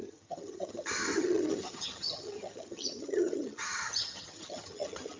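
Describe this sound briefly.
A flock of pigeons coos in a low, throbbing murmur.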